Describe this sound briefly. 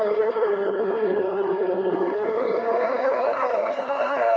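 Civil defense siren wailing with several tones at once.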